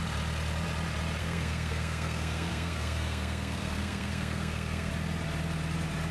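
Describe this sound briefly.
Honda Fireblade's inline-four engine idling steadily through an aftermarket Akrapovič silencer, with no revving.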